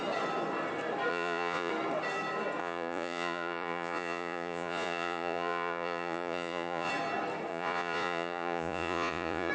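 Church bells ringing continuously, stroke after stroke overlapping into a sustained peal, over crowd voices.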